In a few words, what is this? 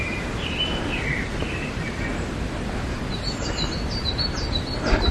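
bird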